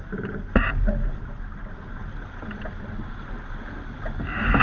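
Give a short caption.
Sailboat under sail in rough water: a constant rush of water along the hull and wind rumble.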